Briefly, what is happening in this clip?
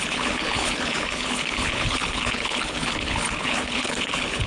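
Mountain bike riding along a dirt singletrack: steady tyre noise on the trail, with many small clicks and rattles from the bike and the ground.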